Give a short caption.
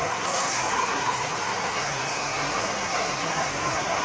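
Inside an MTR M-Train carriage running at speed through a tunnel: a steady rumble of wheels on rail and running gear, with a faint held whine.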